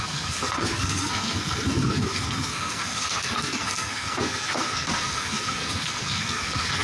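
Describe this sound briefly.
Steady rain falling on brick paving and puddled soil.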